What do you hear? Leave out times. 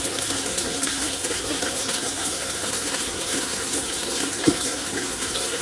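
Aquarium filter running: a steady trickle and splash of water falling back into the tank, over a low steady hum.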